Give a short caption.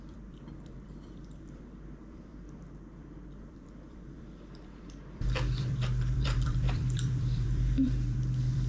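A person chewing food, with small wet clicks from the mouth.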